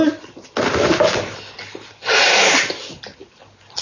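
A child's short, mumbled vocal sounds with his mouth full of chocolate, then a loud, breathy exhale about two and a half seconds in.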